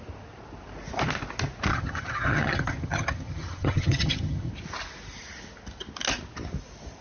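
Plastic CD jewel case being handled and opened: a run of clicks and crackling, then a sharp snap just before three and a half seconds in as the case opens. About two seconds later another sharp click as the disc is pressed off the case's centre hub.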